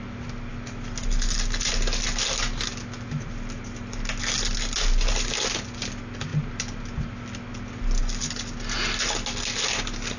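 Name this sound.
card pack wrapper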